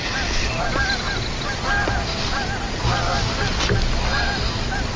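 Geese honking: a run of faint, short, repeated honks, with a few faint clicks among them.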